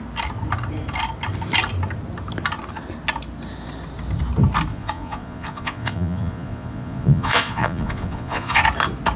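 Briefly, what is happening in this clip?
Irregular small clicks and plastic clatter from a toy front-loader garbage truck being worked by hand, its lift arms and forks clicking as a toy dumpster is raised over the cab and lowered.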